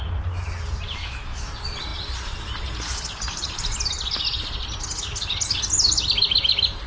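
Wild songbirds chirping, with several fast trills of quickly repeated notes, over a steady low rumble. A single sharp low thump about seven seconds in.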